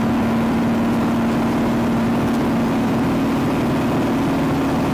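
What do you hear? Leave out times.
Piper Archer's four-cylinder Lycoming engine and propeller running steadily in flight, heard inside the cabin as a constant drone with one clear steady tone in it.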